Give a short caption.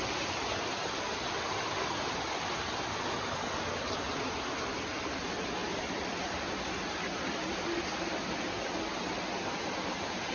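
Steady rush of a stream tumbling over boulders in a narrow rock gorge.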